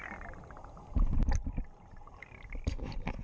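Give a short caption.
Underwater sound picked up through a diving camera's housing: scuba divers' exhaled bubbles gurgling and rumbling past in irregular loud bursts, over a constant muffled murmur.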